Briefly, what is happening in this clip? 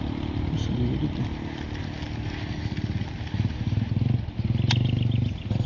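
Engine running at a steady pitch.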